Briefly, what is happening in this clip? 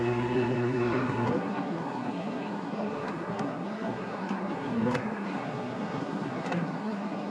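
Claw machine's gantry motors whirring as the claw is steered over the prizes.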